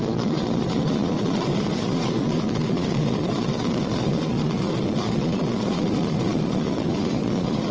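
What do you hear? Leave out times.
Jet airliner heard from inside the cabin during the landing rollout.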